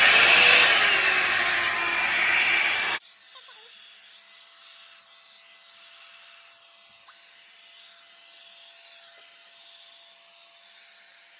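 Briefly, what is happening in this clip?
Revlon One-Step hair dryer brush switched on at its hot setting, blowing loudly with a motor whine.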